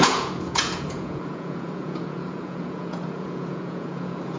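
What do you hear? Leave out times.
Hand work on a transfer case.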